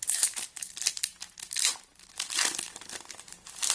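Foil Pokémon TCG booster pack wrapper crinkling in the hands as it is torn open, a run of irregular crackles.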